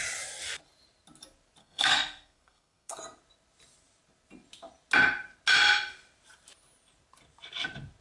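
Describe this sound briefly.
Hand tools working on a car's rear brake assembly.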